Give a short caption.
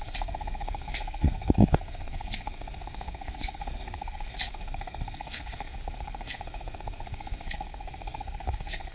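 Southern flying squirrel giving its irritated call.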